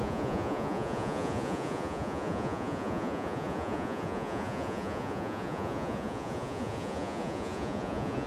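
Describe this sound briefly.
Steady rush of sea waves and surf, rising and falling gently in loudness.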